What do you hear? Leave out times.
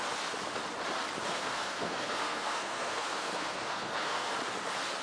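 Boat under way on open sea: water rushing and splashing past the hull with wind buffeting the microphone, a steady loud noise.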